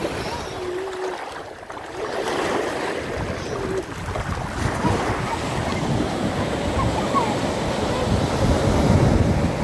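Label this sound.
ocean waves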